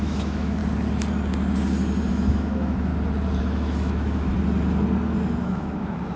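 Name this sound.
diesel locomotive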